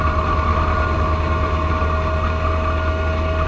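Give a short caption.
John Deere 1025R compact tractor's three-cylinder diesel running steadily at working speed, driving its front-mounted 54-inch snow blower through heavy wet snow, with a steady whine over the engine note.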